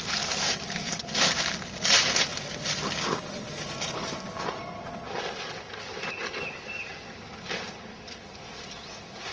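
Rustling and crinkling of camping gear and tent fabric being handled, loudest in a few bursts in the first three seconds, then softer with small clicks.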